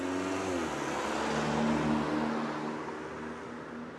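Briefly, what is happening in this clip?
A car driving past on a wet road.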